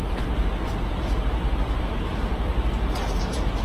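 Room tone: a steady low hum and hiss, with a few faint ticks about three seconds in.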